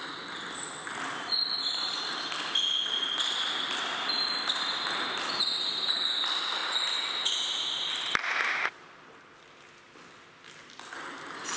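Table tennis rally: the ball clicking back and forth off the bats and the table in a large sports hall for about nine seconds, with a sharp hit just before the point ends. After a short lull, the next rally starts near the end.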